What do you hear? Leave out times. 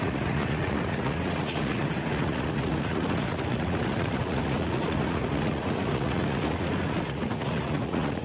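Express passenger train running at about 130 km/h, heard from beside the coach: a steady, loud running noise of wheels on rails, mixed with wind on the microphone.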